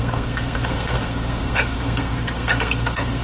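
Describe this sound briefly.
Irregular small clicks and light metallic taps of a nut and small hardware being fiddled and threaded onto a screw inside an amplifier chassis, over a steady low hum.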